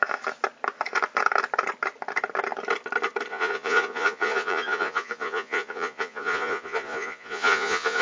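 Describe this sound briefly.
Coffee maker brewing: a steady buzzing hum with gurgling crackle.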